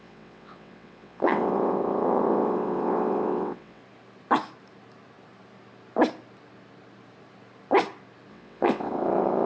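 Chihuahua growling and barking in warning at a laundry hamper. A sharp bark runs into a low growl of about two seconds, then come four single sharp barks a second or two apart, then another growl near the end.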